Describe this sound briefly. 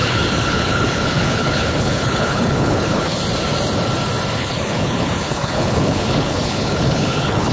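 Jet fighter engine noise from a taxiing F-16: a steady rush with a high whine that holds for most of the stretch as the jet comes closer.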